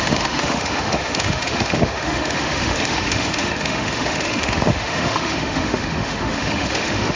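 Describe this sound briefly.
Class 37 diesel locomotive's English Electric engine running steadily as the locomotive moves slowly along the track.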